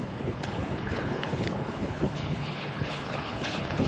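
Low, even wind rumble on the microphone outdoors, with a few faint knocks in the first couple of seconds.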